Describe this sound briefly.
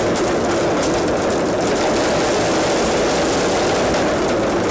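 Large group drumming with sticks on upturned plastic barrels.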